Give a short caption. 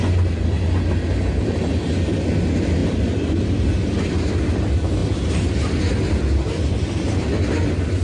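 Freight cars of a BNSF mixed freight train, covered hoppers and tank cars, rolling past: a steady, deep rolling noise of steel wheels on the rails with occasional faint clicks.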